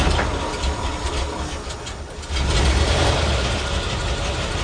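The 100 horsepower Ford flathead V8 of a 1942 Ford fire truck being started warm without choke on its start button: the starter cranks, and the engine catches about two and a half seconds in and settles into a steady idle.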